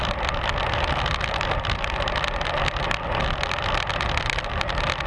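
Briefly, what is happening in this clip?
Steady wind rush over a bike-mounted action camera's microphone, mixed with the rumble of road-bike tyres on tarmac, while riding at speed in a group.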